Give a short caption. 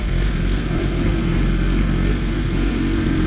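BMW S1000RR's inline-four engine idling steadily, heard close up from a camera mounted on the bike, with no revving.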